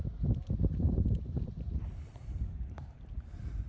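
Wind buffeting the microphone in uneven gusts on a harbour quay, with two short hisses, one about halfway through and one near the end.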